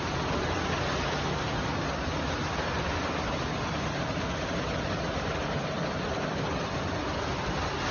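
Brush sanding machine for wood doors running: its rotating abrasive brush heads and drive motors make a steady rushing noise with a low hum underneath.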